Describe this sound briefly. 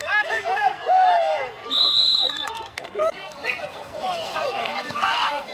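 Many voices of players and sideline onlookers shouting and cheering over each other during and after a football play.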